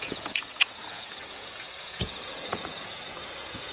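Ring-pull of a soda can snapping open with two sharp clicks under a second in, followed by a soft low knock about two seconds in. A steady high drone of insects runs underneath.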